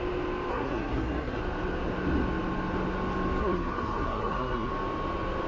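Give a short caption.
Tobu 10000 series electric train running.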